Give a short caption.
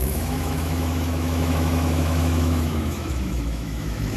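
The Ford four-cylinder gasoline engine of a sewer jetter running steadily.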